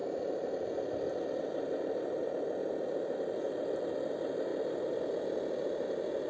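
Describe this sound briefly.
Scale RC Scania R730 truck's sound module playing a simulated diesel engine idling through its small speaker, a steady, slightly rattly drone.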